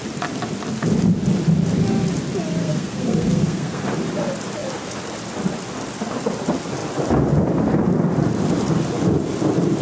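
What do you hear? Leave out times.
Heavy downpour: rain pouring steadily onto pavement and yard.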